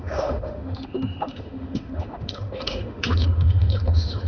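A person chewing a mouthful of rice and egg curry, with wet mouth clicks and smacks scattered throughout. Fingers work the rice on a steel plate.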